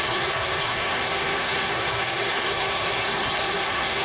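Lathe running steadily, spinning a small diamond sharpening disk on a mandrel, an even, unchanging machine hum with a carbide cutter held lightly to the disk.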